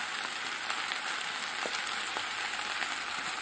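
Oil sizzling steadily in a cast-iron skillet holding chicken drumsticks, onion and dry penne, with a few faint pops.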